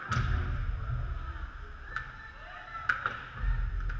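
Ice hockey play: skates scraping on the ice, with a few sharp clacks of sticks and puck, over a low rumble that comes and goes.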